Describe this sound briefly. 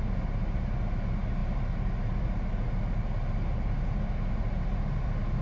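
Truck's diesel engine idling steadily at a standstill, heard from inside the cab.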